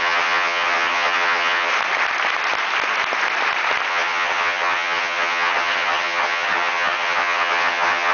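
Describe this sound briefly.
Audience applause: many hands clapping in a dense, steady patter that holds at an even level throughout.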